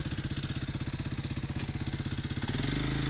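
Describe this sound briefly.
ATV engine running and revving up and down repeatedly.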